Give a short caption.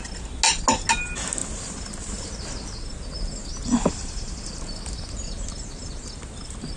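Clay pots, dishes and bread being set down and moved on wooden boards and a table.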